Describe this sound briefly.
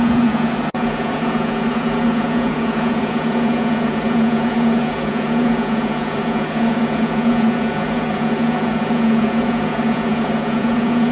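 Die grinder porting the ports of a Lincoln V12 flathead engine block.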